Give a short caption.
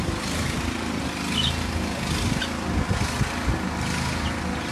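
Steady low rumble under an even hiss of outdoor background noise, with no animal calls.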